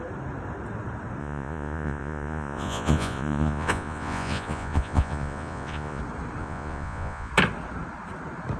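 Cornhole bean bags landing on a board and on the court, about five short knocks, the loudest close to the end, over a steady low background noise.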